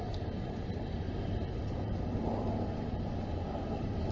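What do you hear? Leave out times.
Steady low rumble with a constant hum, the ambient mechanical noise of an outdoor harbour.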